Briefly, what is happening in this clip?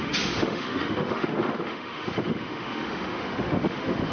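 Low, uneven rumble of a jet airliner's engines on the runway.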